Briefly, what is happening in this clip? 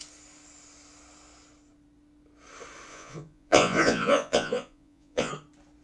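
A man coughing in two fits: a long run of about a dozen short, harsh coughs, a pause.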